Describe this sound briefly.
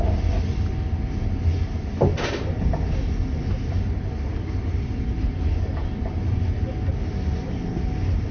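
Passenger train running on the rails, heard from inside the carriage.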